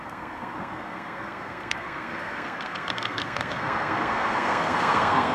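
Road traffic: a passing vehicle's noise swells steadily and is loudest near the end. A short run of high ticks comes a little past halfway.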